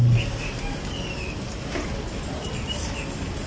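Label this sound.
hum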